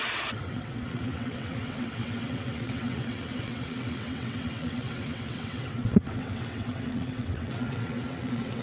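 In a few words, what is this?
cooking pan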